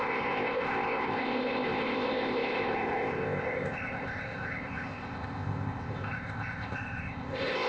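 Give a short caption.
Locomotive air horn on KCS SD70ACe 4006 sounding two long blasts as the train approaches the grade crossing.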